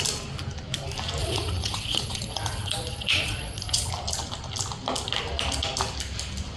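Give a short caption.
Two pet macaques eating instant noodles by hand: soft chewing and small clicks and taps of noodles and plate.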